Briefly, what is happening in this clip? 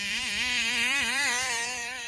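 Small two-stroke engine of a gas 1/5-scale RC car running.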